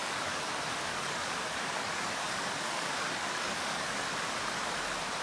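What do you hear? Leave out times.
A small mountain stream cascading over rocks.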